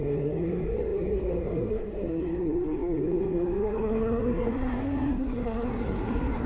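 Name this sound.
motorcycle engine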